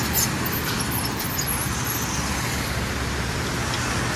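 Steady road traffic noise: a continuous low engine rumble with a haze of road noise.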